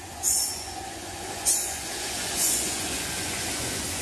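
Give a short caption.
Freightliner Class 66 diesel locomotive and its Network Rail rail head treatment wagons passing through a station. The diesel rumble and wheel noise grow louder, with a couple of brief high-pitched sounds as it nears, are loudest as the train goes by.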